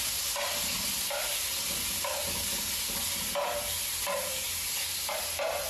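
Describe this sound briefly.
Raw shrimp hitting hot oil in a frying pan start sizzling all at once, and the frying hiss runs on steadily. A spatula scrapes and taps against the pan again and again as the shrimp are stirred.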